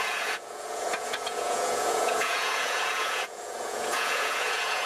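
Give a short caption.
Central Machinery bench belt sander grinding a small metal pipe fitting held against the running belt in repeated short passes, with brief dips in level between passes.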